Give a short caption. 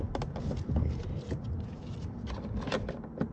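Irregular plastic clicks and knocks of a van door's wiring connectors being plugged back in, with the loose plastic door trim panel shifting and rattling in the hands.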